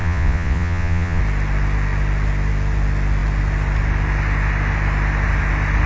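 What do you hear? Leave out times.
Steady hiss over a low electrical hum on a wildlife nest-camera's microphone feed.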